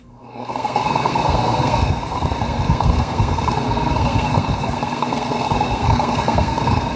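Small capacitor-run exhaust fan switched on with a click of its pull-cord switch, spinning up over about a second and then running steadily with a rush of air from its plastic blade.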